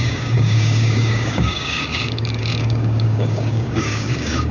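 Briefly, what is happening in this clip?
Boat motor running steadily underway, a low hum, with water rushing and splashing past the hull.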